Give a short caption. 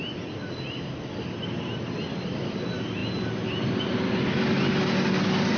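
Night chorus of coquí frogs and insects fading in from silence, the frogs' two-note calls repeating steadily.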